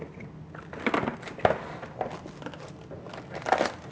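Plastic cling film being stretched and pressed over a glass bowl, crinkling in irregular crackles. The crinkling is loudest about a second in and again near four seconds.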